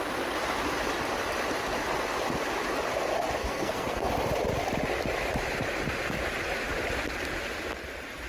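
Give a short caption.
Shallow river stream flowing, picked up by an underwater camera: a steady rushing of water.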